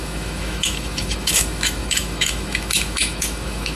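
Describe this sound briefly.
An irregular run of sharp clicks and light snaps from small parts and hand tools being handled.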